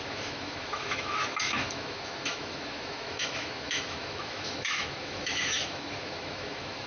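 A metal spoon clinking and scraping against aluminium idli-stand plates as steamed idlis are scooped out of the cups: scattered short clinks, the loudest a little past four and a half seconds in.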